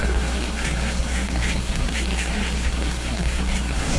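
Steady electrical mains hum, with faint, irregular soft scratches of a watercolor brush working on paper.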